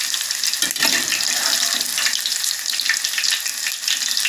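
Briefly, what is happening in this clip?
Chicken pakoras deep-frying in hot ghee in a steel kadai: a steady, dense crackling sizzle, with a few sharp knocks now and then.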